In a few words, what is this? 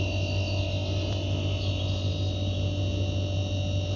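hum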